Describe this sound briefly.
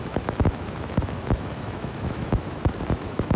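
Mountain bike rattling over a bumpy dirt trail: irregular sharp knocks and clatter from the frame and parts over a steady rush of tyre and wind noise.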